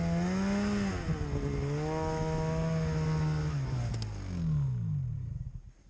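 Two-stroke engine of a Polaris Assault mountain snowmobile running hard in deep snow, rising in revs a couple of times. Then the revs fall away and the engine goes quiet near the end as the sled tips onto its side.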